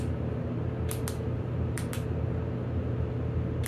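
Sharp plastic clicks of the handheld push-button switch on an LED pod light wiring harness, pressed in quick pairs about once a second while cycling the lights' modes.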